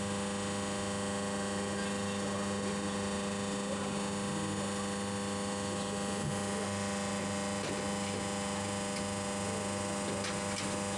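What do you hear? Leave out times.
Self-serve almond butter grinding machine's electric motor running with a steady hum, grinding almonds into fresh almond butter.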